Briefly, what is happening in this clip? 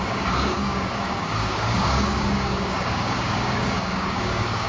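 5.9-litre 12-valve Cummins inline-six diesel running steadily at low revs, heard from inside the cab, with several sharp knocks over the steady drone.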